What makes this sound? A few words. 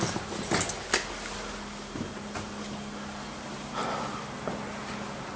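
knocks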